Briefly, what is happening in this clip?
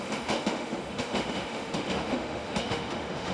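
London Underground Central line 1992-stock train pulling out of the station.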